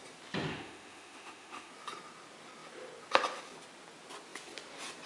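Scattered light knocks and scrapes of a wooden disc and PVC pipe being handled and set down on a plastic bucket lid. There is a soft thud about half a second in, and the sharpest knock comes a little past halfway.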